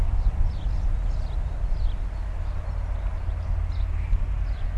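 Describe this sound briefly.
Wind rumbling on the microphone outdoors, with small birds chirping in short, high, falling calls throughout.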